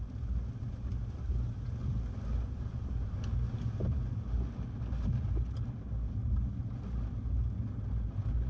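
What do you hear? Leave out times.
Strong hurricane wind gusting and buffeting the microphone: an uneven low rumble that surges and eases with the gusts, with a few faint knocks.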